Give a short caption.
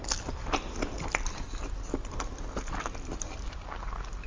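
Close-miked chewing and slurping of lo mein noodles, with many short, irregular wet mouth clicks.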